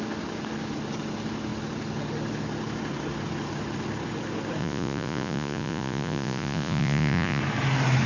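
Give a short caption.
Slow stream of cars passing close by, their engines running steadily.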